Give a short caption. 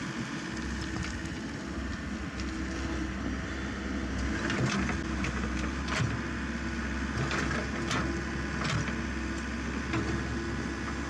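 Komatsu PC78US mini excavator's diesel engine running steadily under working load as its bucket digs through rocky soil.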